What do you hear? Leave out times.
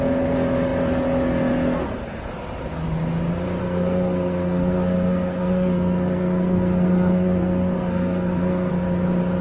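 Motorboat engine running steadily under load while towing, with the rush of its wake.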